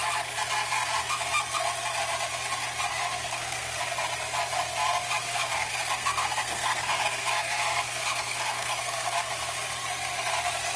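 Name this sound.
toy motor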